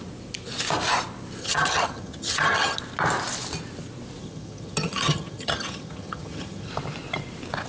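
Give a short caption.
Kitchen food-prep sounds: irregular knocks of a knife and hands on a wooden cutting board as bell pepper strips are handled onto a plate.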